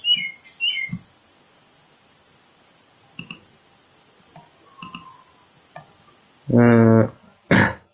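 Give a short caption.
Scattered computer keyboard and mouse clicks.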